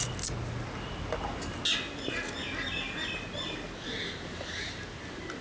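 Small birds chirping, a quick run of short chirps through the middle, over quiet outdoor background noise. Near the start there are a couple of sharp clicks.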